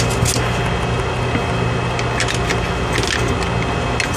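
Scattered light clicks and taps of laser-cut acrylic case pieces being handled and pressed into the notches of the side plates, over a faint steady hum.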